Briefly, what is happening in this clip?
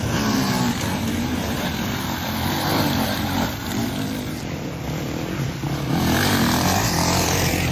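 Several enduro dirt-bike engines revving as the bikes pass one after another, pitch rising and falling with the throttle.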